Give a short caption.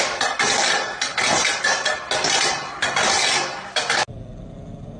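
A metal bowl dragged and knocked across brick paving by a small animal, making a rapid, loud scraping clatter.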